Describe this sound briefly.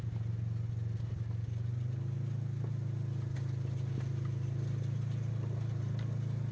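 A side-by-side UTV's engine running steadily at low speed on a dirt road.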